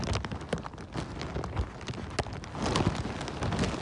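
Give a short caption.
Rustling and crackling of leaf litter, moss and twigs on the forest floor being handled or trodden, with scattered sharp clicks and crunches.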